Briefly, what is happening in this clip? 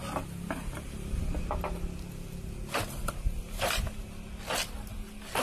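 Charcoal being tipped from a sack into a plate-earthing pit.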